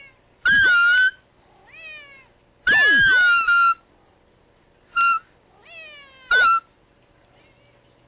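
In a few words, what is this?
cat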